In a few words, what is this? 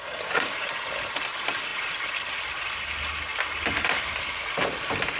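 aquarium bubbling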